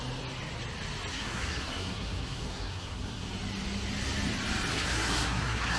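City road traffic: cars and motorbikes running and passing close by, a steady low engine hum under tyre and engine noise that swells as vehicles go past, a little louder near the end.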